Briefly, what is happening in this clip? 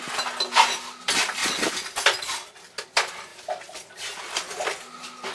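Steel bricklayer's trowel scraping mortar and knocking against hollow clay bricks.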